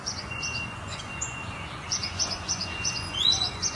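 Small songbirds chirping in quick runs of short, high notes, with one rising note near the end, over a faint steady high whine and low background rumble.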